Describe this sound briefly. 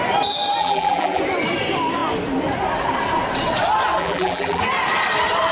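Basketball being bounced on a hardwood gym floor during a game, under a steady background of indistinct crowd voices in a large gymnasium.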